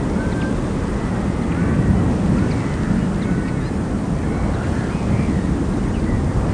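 Steady low wind rumble with birds calling: many short, scattered calls.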